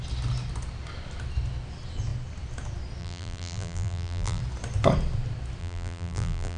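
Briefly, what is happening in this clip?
Typing on a computer keyboard: irregular, sparse keystrokes with a couple of louder key presses, over a low steady hum.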